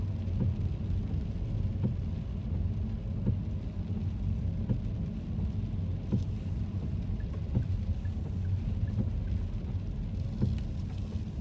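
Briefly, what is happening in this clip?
Car cabin noise while driving on a wet road: a steady low rumble of engine and tyres.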